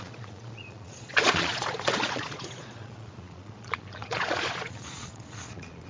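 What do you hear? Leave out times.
Hooked smallmouth bass thrashing at the surface beside a kayak, in about four bursts of splashing.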